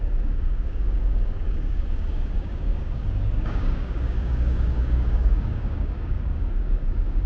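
Steady low rumble of a car driving through an underground car park, with a brief rush of noise about three and a half seconds in.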